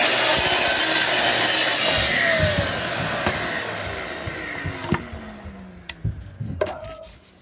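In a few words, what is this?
track saw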